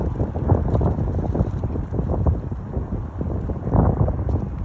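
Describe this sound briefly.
Strong gusty wind blowing across the microphone: a loud, low buffeting that rises and falls irregularly with the gusts.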